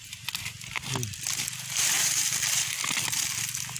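Small steel spade cutting and scraping into soft soil, with crunching of dirt and roots and a denser scraping hiss over the last two seconds. A short voiced exclamation comes about a second in.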